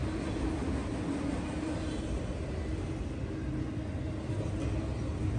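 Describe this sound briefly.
Freight train of autorack cars rolling past close by: a steady, loud rumble of steel wheels on the rails with a rapid clacking of the wheels.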